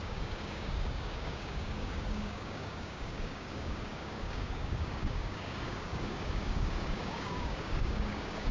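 Ocean surf washing onto the beach, with wind buffeting the microphone.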